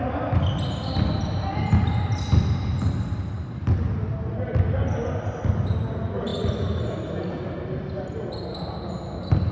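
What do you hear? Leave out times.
Basketball bouncing repeatedly on a hardwood court during play, with short high sneaker squeaks and players calling out, in a large gym.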